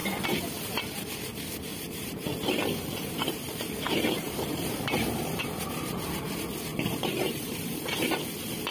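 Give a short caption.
Noodles stir-frying in a large black wok: a steady sizzle with frequent sharp clacks of a metal ladle against the pan as the noodles are tossed.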